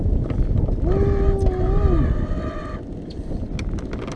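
Wind buffeting the microphone in a small open aluminium boat, a steady low rumble. About a second in, a single held tone sounds for about a second and drops in pitch as it ends.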